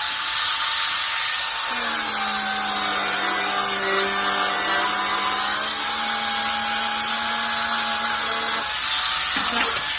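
Corded angle grinder with an abrasive disc grinding paint off a crashed car door panel: a steady motor whine over a loud hissing scrape, the pitch sagging for a few seconds as it is pressed harder. About nine and a half seconds in it is switched off and whines down to a stop.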